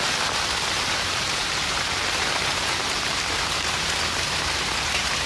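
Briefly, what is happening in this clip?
Steady rain falling, many small drop ticks heard through the hiss.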